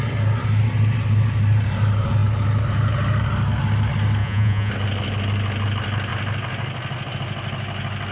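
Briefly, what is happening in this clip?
Straight-piped 2003 Ford F-350 6.0-litre Power Stroke V8 turbo-diesel idling loud just after a cold start.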